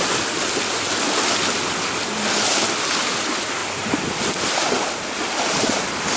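Wind buffeting the microphone over the steady rush of choppy waves and water around a sailing yacht under way.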